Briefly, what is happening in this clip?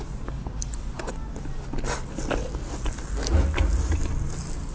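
Close-miked eating sounds of soft mousse cake: small wet mouth clicks and smacks as spoonfuls are chewed, with a metal spoon touching the lips and cake, over a steady low hum.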